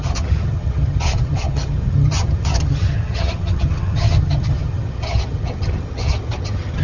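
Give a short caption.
Sharpie felt-tip marker drawing on a stack of paper: many short strokes as lines and crossing arrows are drawn one after another. A low steady hum lies underneath.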